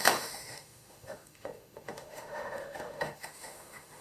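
Handling of a shaver's packaging insert while working the shaver free: a sharp click about a quarter second in, then faint scattered taps and rustling, and another click near the end.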